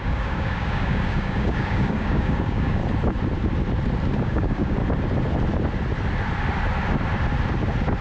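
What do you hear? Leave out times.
Steady wind noise rushing over the microphone of a camera on a moving bicycle, with no breaks or changes.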